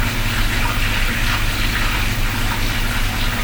Lachania, Rhodos, Griechenland - Lahania, Rhodos, at night
Soundscape of Lahania village at 04:30 in the morning. Still dark, no sign of the dawn. Calm, no wind. Every now and then distant dogs, then all at once a distant aeroplane, cocks start crowing, a Scops Owl and some dogs join in. After a while all calms down again. Binaural recording. Artificial head microphone set up on the terasse. Microphone facing south east. Recorded with a Sound Devices 702 field recorder and a modified Crown - SASS setup incorporating two Sennheiser mkh 20 microphones.
Περιφέρεια Νοτίου Αιγαίου, Αποκεντρωμένη Διοίκηση Αιγαίου, Ελλάς, 23 October 2021